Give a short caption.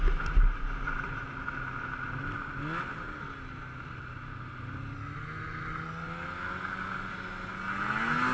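Polaris Indy snowmobile engine running under way: it eases off and quietens.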